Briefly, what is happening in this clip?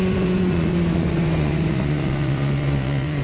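MV Agusta Dragster 800 RR's three-cylinder engine through a Fresco Trio Corse aftermarket exhaust with dB killer, heard from the saddle while riding. It holds steady.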